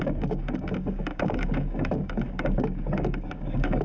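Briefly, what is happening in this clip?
Surf boat under way with its crew rowing, heard from on board: water rushing and splashing along the hull and oars knocking in the rowlocks, a dense, irregular clatter.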